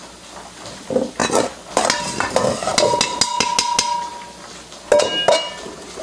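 Metal measuring cup tapped repeatedly against the stand-mixer bowl to knock out flour: a quick run of sharp taps, some with a brief metallic ring, then two or three more knocks about four and a half seconds in.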